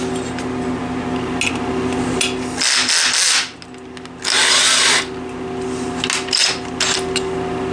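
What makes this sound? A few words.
drill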